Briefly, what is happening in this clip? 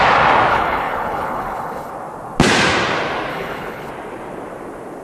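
Homemade aerial firework shell.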